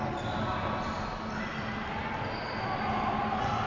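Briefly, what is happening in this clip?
Ball game in a large echoing indoor hall: a ball thudding on the floor with players' voices in the background.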